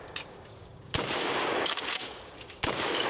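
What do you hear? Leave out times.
Standard Manufacturing DP-12 12-gauge double-barrel pump shotgun firing birdshot.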